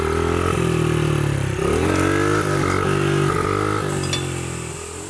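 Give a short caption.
Small motorcycle ridden along a street, its engine revving up and stepping through several gear changes.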